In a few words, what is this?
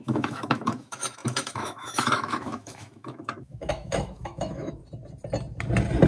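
metal parts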